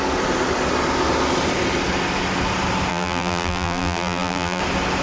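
Oilfield cementing pump truck running at a steady drone, its deck engines held at about 1600 rpm driving the triplex pumps in gear and the centrifugal pumps. The pumps are being run to push the last water out of them for winterization.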